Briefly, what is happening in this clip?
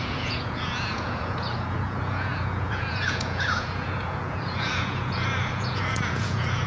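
Birds calling outdoors.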